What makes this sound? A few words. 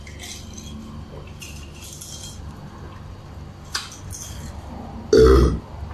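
burp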